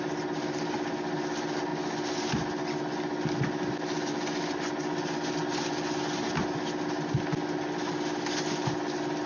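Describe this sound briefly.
Steady mechanical hum with irregular soft knocks and rustles as fabric tote bags are handled and packed into a plastic storage tub.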